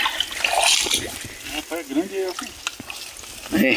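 Water trickling and dripping from a wet cast net as it is hauled out of shallow water, a few light scattered drips and splashes, with a faint voice in the background.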